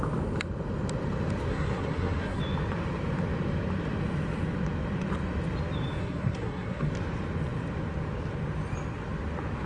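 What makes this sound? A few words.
freight train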